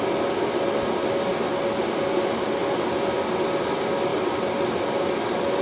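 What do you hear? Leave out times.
Dell C6100 server's cooling fans running steadily while it boots, a constant whir with a few faint steady tones in it.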